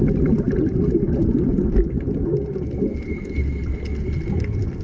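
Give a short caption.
Underwater sound picked up through a GoPro housing on a scuba dive: a steady low rumble of water and exhaled bubbles.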